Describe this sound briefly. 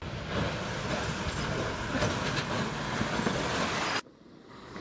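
Russian military cargo truck driving.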